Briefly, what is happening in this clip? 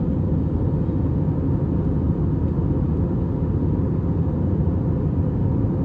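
Airbus A320neo cabin noise: a steady drone of the jet engines and rushing air, with a faint steady hum riding on it.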